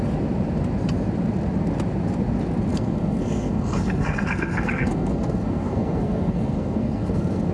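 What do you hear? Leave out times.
Cabin noise inside an Airbus A320-212 airliner on descent: a steady low roar of its CFM56 engines and the airflow, heard from a window seat over the wing.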